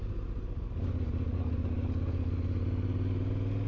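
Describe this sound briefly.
Yamaha Ténéré 700's parallel-twin engine under way on a dirt track.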